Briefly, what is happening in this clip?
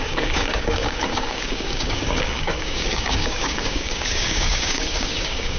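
Mountain bike rattling over rough singletrack on a descent, a constant patter of sharp clicks from the bike and the stones under the tyres, over a steady low rumble of wind on the microphone.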